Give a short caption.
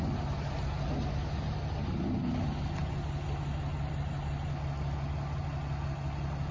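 Dodge Ram dually pickup's Cummins turbodiesel running steadily at low revs as it slowly tows a heavy boat on a triple-axle trailer.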